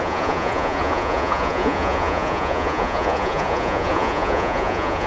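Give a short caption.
Shallow spring snowmelt brook babbling steadily as it runs over its stony bed.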